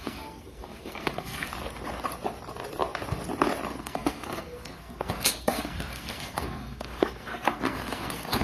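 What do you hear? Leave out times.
Plastic bubble wrap crinkling and rustling as it is handled and pulled open, with irregular sharp crackles.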